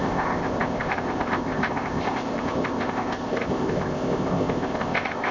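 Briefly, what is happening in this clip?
Liliputbahn miniature park railway train running along the track, heard from an open passenger car: a steady rumble of wheels on rail with scattered clicks.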